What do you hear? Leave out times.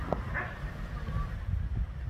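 Uneven low rumble of wind buffeting the microphone outdoors, with a few faint, brief high chirps and small clicks scattered through it.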